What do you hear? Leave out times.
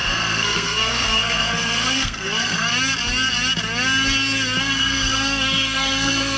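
Polaris snowmobile engine running hard as the sled skims across open water. Its pitch rises and falls again and again with the throttle, over a steady hiss of spray.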